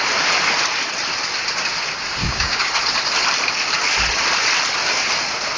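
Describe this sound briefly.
Steady hiss of rain falling, picked up by a phone microphone, with a few brief low thumps on the microphone.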